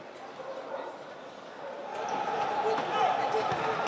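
Indistinct voices shouting and calling in an indoor futsal hall, growing louder about halfway through.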